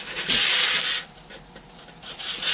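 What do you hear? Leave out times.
Foam wing core being handled on a workbench: faint rubbing and scraping of the styrofoam.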